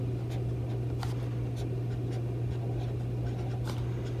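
Felt-tip marker writing on a paper index card: faint, short scratchy strokes, over a steady low hum.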